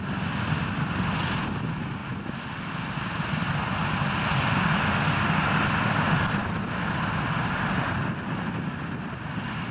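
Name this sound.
aircraft engine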